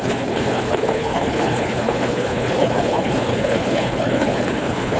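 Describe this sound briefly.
Meitetsu 7000 series Panorama Car electric train running and gathering speed, heard from inside its front cabin: a steady rumble with a whine that slowly rises in pitch.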